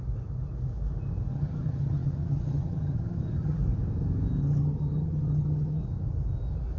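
Steady low rumble, with a low drone that swells and fades away about four to six seconds in.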